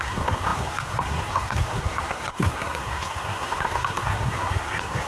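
Gusty wind rumbling on the microphone, with irregular light ticks and taps scattered through it and a brief drop-out about two seconds in.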